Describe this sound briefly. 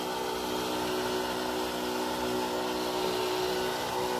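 Electric backpack sprayer's pump motor running with a steady hum and the hiss of the spray. It runs in three stretches.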